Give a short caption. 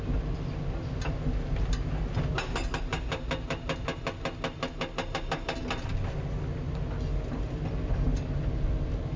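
Kobelco 350 excavator's diesel engine running steadily under load, heard from the cab.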